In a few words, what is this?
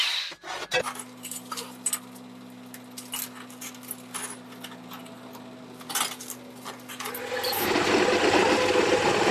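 metalworking tools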